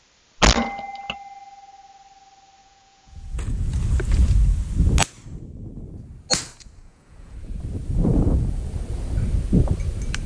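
A loud shotgun shot about half a second in, followed by a clear ringing tone that fades over nearly three seconds. Then wind buffeting the microphone, with two more sharp cracks about a second and a half apart.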